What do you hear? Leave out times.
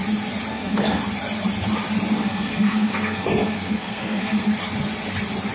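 Manual glass-bottle rinsing machine running: a steady hiss from its spray nozzles over a low hum, with frequent irregular clinks and knocks of glass bottles being set onto and lifted off the nozzles.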